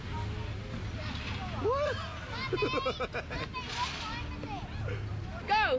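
Children's voices laughing and squealing, with quick repeated laughs in the middle and a high falling squeal near the end, over a steady low rumble and crowd babble.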